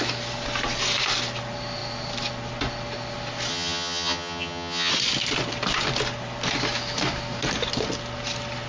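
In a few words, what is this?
electric screwdriver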